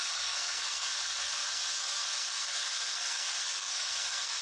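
Starter motor cranking a Nissan 240SX's KA24 four-cylinder engine with its spark plugs out, to clear starting fluid from the cylinders. It runs steadily and cuts off near the end.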